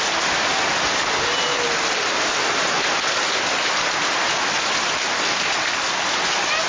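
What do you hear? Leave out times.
Torrential rain falling steadily on the yard and roof.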